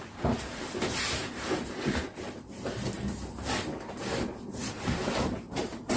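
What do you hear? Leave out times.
Large cardboard box being handled and set down on a kitchen worktop: cardboard rubbing and scraping against the counter, with scattered knocks.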